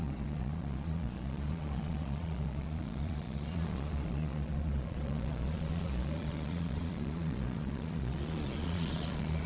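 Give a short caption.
Go-kart running around an indoor track, heard from on board: a steady, loud motor and tyre drone with no let-up.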